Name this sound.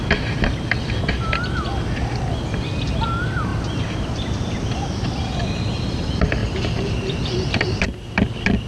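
birds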